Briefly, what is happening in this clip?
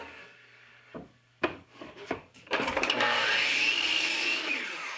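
Knocks and clatter of a 1x4 board being handled and set on a miter saw.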